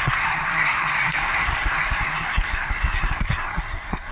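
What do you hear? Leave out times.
Mountain bike rolling over a rough, rocky dirt trail: irregular knocks and rattles from the bike and camera mount over bumps, with a rushing noise of tyres and wind.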